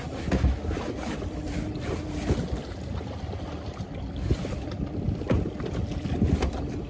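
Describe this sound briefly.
Water slapping against a small boat's hull, with wind on the microphone and a faint steady hum underneath. Irregular knocks and thumps break in.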